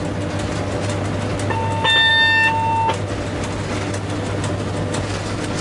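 Steady low hum and running noise inside a locomotive cab at slow speed, about 25 km/h. About one and a half seconds in, a single pitched beep sounds for about a second and a half.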